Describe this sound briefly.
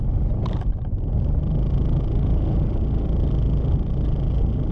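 Off-road vehicle engine running loudly while riding over the snow, with heavy wind rumble on the microphone and a few sharp knocks from bumps.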